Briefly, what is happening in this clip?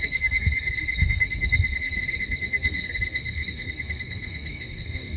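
A dense chorus of cicadas singing steadily, with low rumbling on the microphone underneath.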